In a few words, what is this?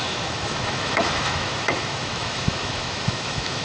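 clicks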